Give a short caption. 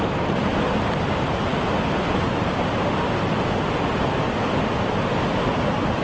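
Steady, loud rushing of a large two-tiered waterfall, about 50 m high, crashing down onto the rocks below.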